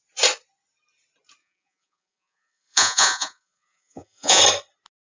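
Short clinks and knocks of a metal ladle against a steel pot of syrup: one about half a second in, a quick cluster of three around three seconds, and the loudest near the end.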